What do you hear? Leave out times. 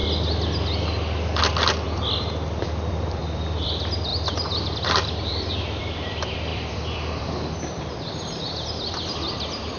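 Forest ambience of songbirds chirping over a low steady hum.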